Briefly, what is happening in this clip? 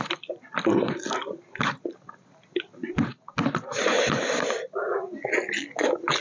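Close-up chewing and wet mouth smacking of a person eating pork and rice, heard as a run of short, irregular sounds.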